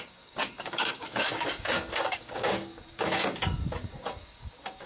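Metal clanks, clicks and rattles of a metal conduit fitting and steel electrical boxes being handled and fitted together, with loose tools knocking about on a truck bed. The knocks come in an uneven run, thickest in the middle.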